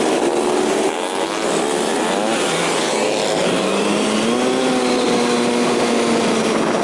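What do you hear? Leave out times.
Motorcycle engine running during a slow convoy ride.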